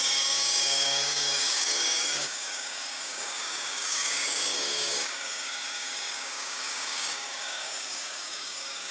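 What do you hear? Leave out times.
Angle grinder with a diamond-rimmed disc cutting dry through the edge of a solid stone composite shower base, with a blower running on the cut.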